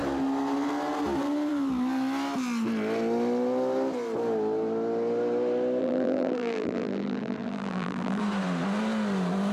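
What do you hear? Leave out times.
Race car engines at full throttle, revving up through the gears and dropping sharply on shifts and lifts for corners.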